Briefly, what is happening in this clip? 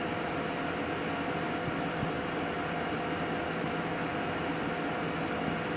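Steady engine hum with an even hiss, unchanging throughout.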